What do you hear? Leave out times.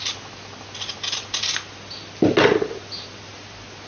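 Scissors snipping through thin fabric cloth in several short runs of cuts.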